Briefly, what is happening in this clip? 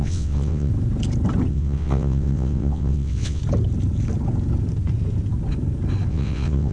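A steady low rumble aboard a fishing boat, with scattered clicks and taps as a small fish is handled on the hook.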